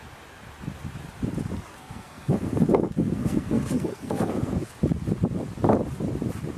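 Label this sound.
dog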